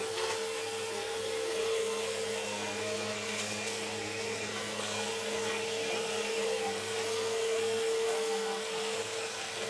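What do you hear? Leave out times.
Bissell upright vacuum cleaner running steadily over a rug with a strong motor hum.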